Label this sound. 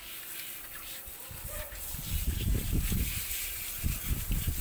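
hose spray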